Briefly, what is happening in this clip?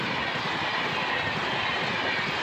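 Passenger express train's coaches rushing past at speed, a steady wheel-on-rail roar with fast clatter.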